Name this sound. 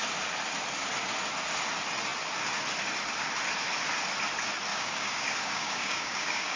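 rain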